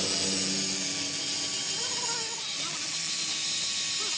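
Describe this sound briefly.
A power tool starts suddenly and runs steadily, giving a loud, mostly high-pitched noise with a faint steady tone.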